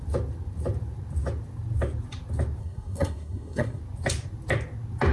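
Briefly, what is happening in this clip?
Chef's knife slicing cooked chicken breast thinly on a wooden cutting board.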